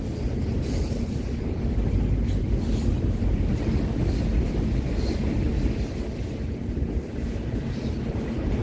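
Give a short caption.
Double-stack container train's well cars rolling past at speed: a steady heavy rumble of steel wheels on rail. Thin, high-pitched wheel squeals come and go several times, with a few clicks from the wheels over the rail.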